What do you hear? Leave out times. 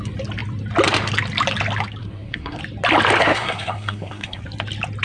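Humphead (Napoleon) wrasse splashing at the surface of a floating net cage as they snatch at food.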